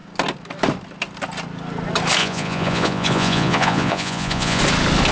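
Hydraulic rescue cutter finishing the cut through a car door's frame: metal creaking, crackling and snapping in a dense run of sharp cracks that grows louder after about a second, over a steady low hum.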